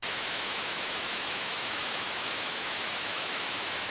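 White noise from a transistor noise generator: a steady, even hiss, strongest in the treble, that switches on abruptly about a quarter second in.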